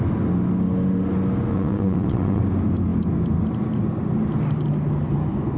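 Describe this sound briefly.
Porsche Cayman GT4's naturally aspirated flat-six running at low revs while the car rolls gently downhill, heard from inside the cabin over steady tyre and road noise.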